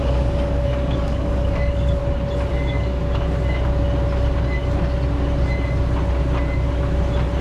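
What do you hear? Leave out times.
Grimme Ventor 4150 self-propelled potato harvester running while lifting a crop: a steady mechanical drone with a constant whine and a regular ticking of the machinery.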